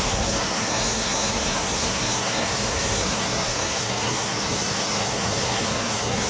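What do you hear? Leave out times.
Flooded creek rushing over and against a low-water bridge, a steady loud rush of churning water.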